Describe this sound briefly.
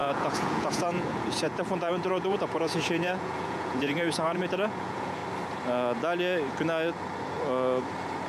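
A person speaking, with a steady truck engine idling in the background.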